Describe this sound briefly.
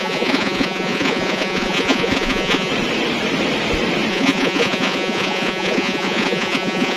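Steady rush of flowing water.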